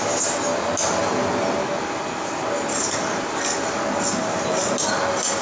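Scissors cutting through cotton-like lining fabric: a scattering of short, crisp snips at irregular intervals.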